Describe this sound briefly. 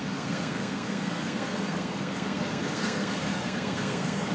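Steady hum and rush of air from a biosafety cabinet's blower, with the aspiration vacuum switched on, and a few faint clicks of tubing and pipette handling.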